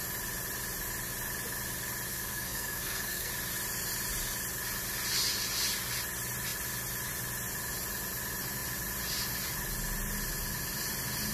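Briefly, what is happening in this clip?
Gravity-feed airbrush spraying primer with the trigger pulled back, a steady hiss of air and paint, over a steady low mechanical hum.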